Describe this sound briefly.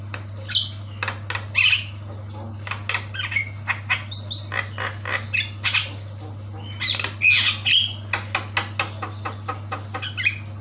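Javan myna (jalak kebo) chattering.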